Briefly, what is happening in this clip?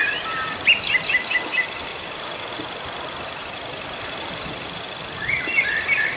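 Steady, high-pitched trill of crickets, with a bird singing short chirping phrases several times over it. No thunder is heard.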